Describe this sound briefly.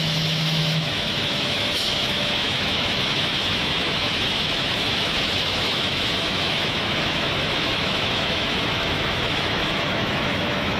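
Twin-screw snack pellet extrusion line running: loud, steady mechanical noise with a high whine.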